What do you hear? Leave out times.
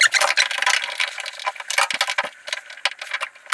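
Irregular small metal clicks, clinks and rattles from hands working on the fuel hose fittings under the truck: pushing the lines onto the fuel pump sending unit's outlets and working a screwdriver on the fittings.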